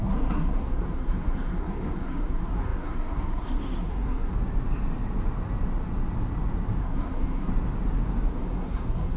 Bells in The Walled Garden, Ledbury, Herefordshire, UK - In the Walled Garden
MixPre 6 II with 2 Sennheiser MKH 8020s. The microphones are in a 180 degree configuration and placed on the floor to maximise reflected sound capture.